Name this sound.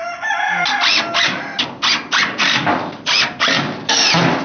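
chickens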